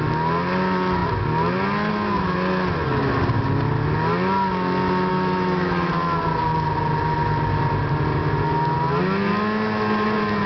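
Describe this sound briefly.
Snowmobile engine running under throttle along a trail, its pitch rising and falling over and over as the rider speeds up and eases off.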